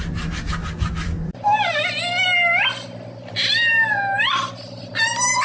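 Hands briskly rubbing together for about a second and a half, then a young girl's high-pitched crying: three long wailing cries, each rising in pitch.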